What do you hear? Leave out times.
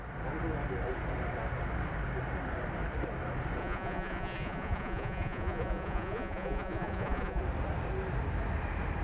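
Steady rushing outdoor noise with heavy low rumble and indistinct voices underneath.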